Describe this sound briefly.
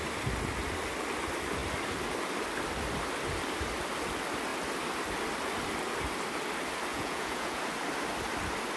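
Water overflowing a masonry dam and sheeting down its spillway face into the stream below.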